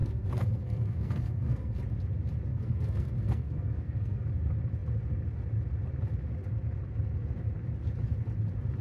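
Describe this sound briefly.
Car driving on a gravel road, heard from inside the cabin: a steady low rumble of engine and tyres on loose gravel, with occasional light ticks.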